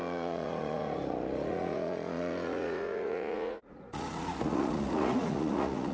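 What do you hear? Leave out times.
Honda RC211V MotoGP racing motorcycle's V5 engine revving, its pitch dropping and climbing again through gear changes.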